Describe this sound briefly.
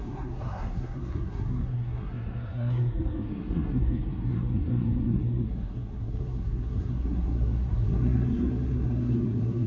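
Street sound: a steady low engine drone from vehicles, swelling and easing, with people's voices.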